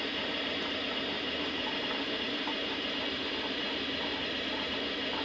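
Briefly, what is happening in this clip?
TV static: the Sony Bravia LED TV's speakers playing white-noise hiss from an empty channel with no signal.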